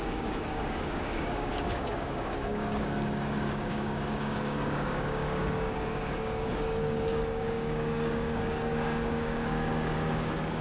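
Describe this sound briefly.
Onboard sound of an MGB racing car's four-cylinder B-series engine under full throttle, its note climbing steadily through the gears.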